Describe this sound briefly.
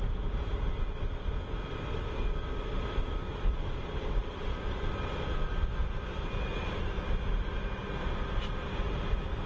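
Claas Lexion 8900 combine harvester working under load in canola: its large MAN six-cylinder diesel, threshing rotors and straw chopper running together as a dense, loud machine noise with several steady high whining tones.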